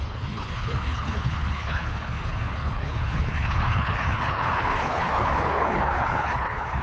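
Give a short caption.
Street traffic noise mixed with wind rumbling on the microphone of a moving camera.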